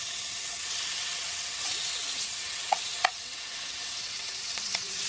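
Bacon strips sizzling and spitting in a hot nonstick frying pan as raw strips are laid in. Metal tongs clack sharply against the pan twice about three seconds in, and once more, softer, near five seconds.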